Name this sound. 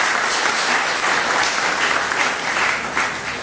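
applause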